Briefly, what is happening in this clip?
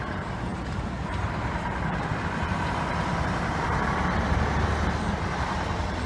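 Street traffic with a large vehicle's engine running close by, a steady deep hum.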